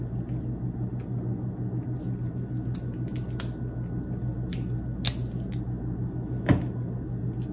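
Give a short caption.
Roasted chestnut shells being peeled by hand, giving irregular sharp cracks and snaps as the scored shells are pulled back and broken, over a steady low hum.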